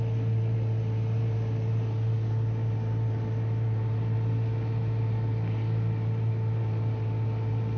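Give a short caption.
Small boat's motor running steadily at cruising speed, a constant, even drone that holds one pitch throughout.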